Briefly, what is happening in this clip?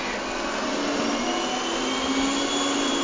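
Yeedi Vac Max robot vacuum running on a shaggy rug with its suction boosted by the carpet sensor.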